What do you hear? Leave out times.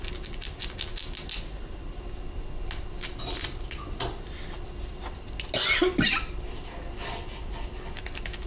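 Light rustling and rapid clicking from handling the cloth doll and its fabric.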